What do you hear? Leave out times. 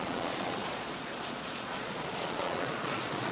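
Steady rain falling, an even hiss.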